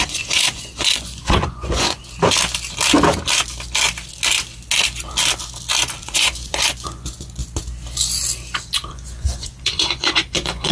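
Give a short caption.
Close-miked handling noises.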